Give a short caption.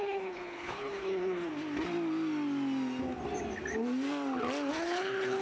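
Porsche 911 GT3 rally cars' flat-six engines at full race revs, the pitch repeatedly climbing and dropping through gear changes and lifts into corners.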